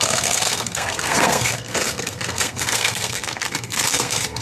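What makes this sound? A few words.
plastic packaging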